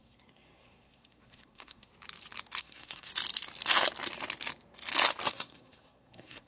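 Foil wrapper of a sealed trading-card pack crinkling and being torn open by hand: a couple of quiet seconds, then a run of crackly rips and crinkles, loudest in the middle and again about a second before the end.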